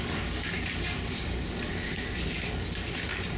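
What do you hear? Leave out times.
Room tone: a steady low hum with a few faint rustles and clicks.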